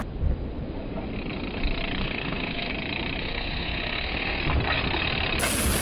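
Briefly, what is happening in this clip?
Wind rushing on an outdoor camera microphone mixed with mountain bike tyres rolling over dirt, a steady noisy rush.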